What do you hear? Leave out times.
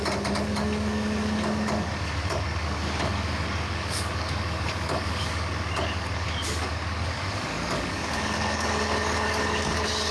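Peterbilt rear-loader garbage truck's diesel engine running at a steady low hum.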